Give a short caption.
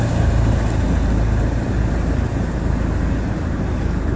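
Steady low hum of a stopped car's engine idling.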